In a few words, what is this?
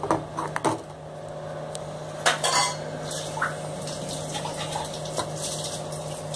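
ladle and pan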